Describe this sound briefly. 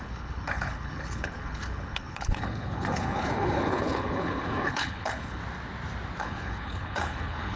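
Skateboard wheels rolling on smooth concrete, with several sharp clacks of the board hitting the ground.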